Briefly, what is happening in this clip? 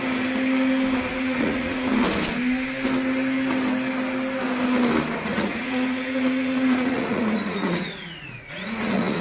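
Black & Decker GrassHog 800 W corded electric string trimmer running and cutting grass.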